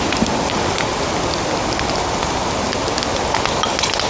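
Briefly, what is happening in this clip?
Small wood fire crackling.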